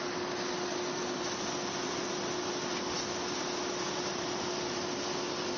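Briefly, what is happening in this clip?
Class 37/9 diesel locomotive 37905's Ruston engine running steadily under power while the locomotive travels, heard from inside the cab together with the rumble of wheels on the track. It holds one steady engine note throughout, without change.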